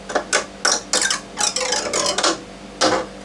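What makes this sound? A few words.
plastic print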